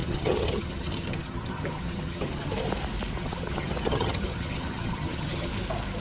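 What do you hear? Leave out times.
A thin slice of wagyu beef sizzling on a wire-mesh grill over hot charcoal: a steady frying hiss with small scattered crackles and pops.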